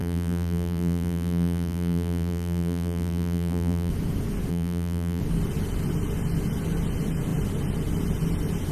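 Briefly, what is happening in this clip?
Steady low hum and rumble.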